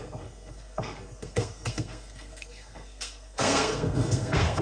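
Packaging being handled and opened: a few light knocks and clicks, then a loud rustle of wrapping about three and a half seconds in, with a heavy thump near the end.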